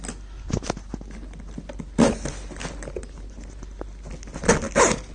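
Hands handling a hard-shell backpack, its nylon and shell taking scattered taps and knocks. The loudest knock comes about two seconds in, and a pair of knocks comes near the end.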